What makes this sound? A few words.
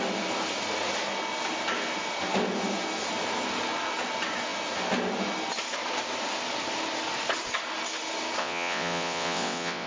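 die-cutting press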